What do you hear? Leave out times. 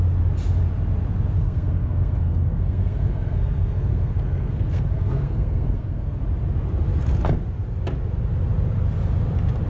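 Semi-truck diesel engines idling, a steady low rumble.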